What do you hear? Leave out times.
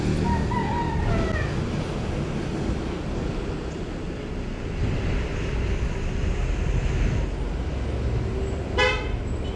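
Busy road traffic heard from a moving electric scooter, a steady low rumble with wind on the microphone. Vehicle horns toot several times.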